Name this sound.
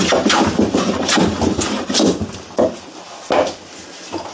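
woodworking tools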